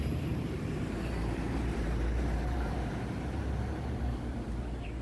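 Road traffic passing close by: a low engine and tyre rumble that slowly fades, with a faint high whine above it.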